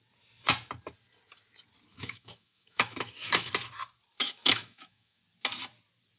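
Sharp plastic clicks, knocks and short rattles as a turntable's black plastic platter and tone arm mechanism is worked loose and lifted out of its base, scattered through with quiet gaps between.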